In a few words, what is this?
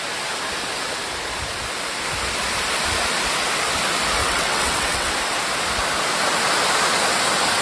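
waterfall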